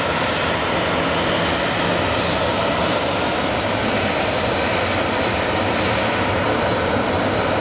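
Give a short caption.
Jet airliner engines running steadily.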